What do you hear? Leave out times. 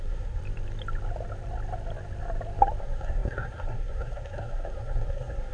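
Muffled underwater water noise picked up by a submerged camera: a steady low hum under a constant fluttering water sound, with a few faint clicks.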